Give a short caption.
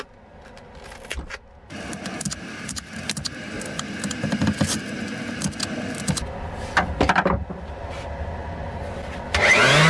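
Clicks, taps and scratching as a new hook-and-loop sanding disc is fitted to a Ryobi random orbital sander.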